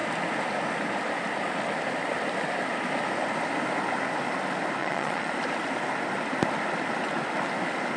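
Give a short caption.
Steady rushing of river water flowing over a shallow riffle.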